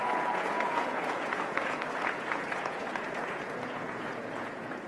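Crowd applauding, the clapping gradually dying down.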